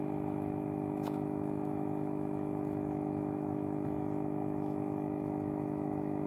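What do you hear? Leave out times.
Aquarium pump running with a steady hum while water bubbles and trickles in the tank.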